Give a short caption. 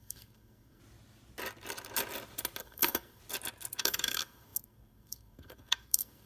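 Lincoln cents clinking against each other in irregular flurries as a paper coin roll is torn open, the pennies are poured out onto the table and handled one by one.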